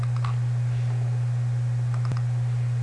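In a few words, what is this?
mouse click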